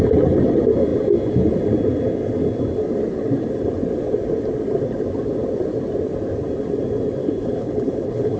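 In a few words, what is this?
underwater bubbles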